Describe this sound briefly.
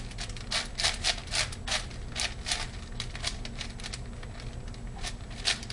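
ShengShou 8x8x8 puzzle cube being turned fast during a speedsolve: rapid, irregular plastic clicking and clacking of layer turns, coming in quick flurries separated by brief pauses.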